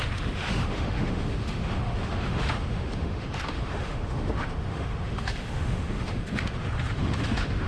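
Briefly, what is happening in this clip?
Wind buffeting the microphone with a steady low rumble, and small choppy waves splashing and lapping close by.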